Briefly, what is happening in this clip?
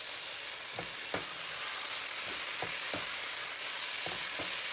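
Onions, tomatoes and green chillies frying in hot oil in a pan.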